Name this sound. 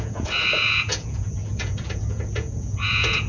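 rooster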